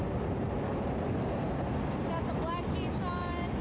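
Chicago 'L' elevated train running on the steel structure overhead, a loud, steady rumble.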